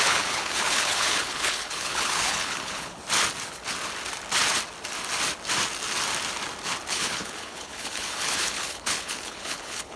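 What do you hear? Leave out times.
Plastic tarp being dragged, shaken out and bunched up.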